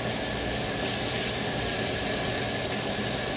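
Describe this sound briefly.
Cod fillets, red onion and green onions sizzling steadily on a hot electric griddle as they are turned with a silicone spatula.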